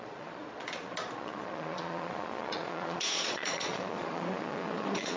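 Metal hand tools clinking and knocking: two light clicks about half a second in, a louder cluster of clanks a little past the middle and one more near the end, over a steady low shop hum.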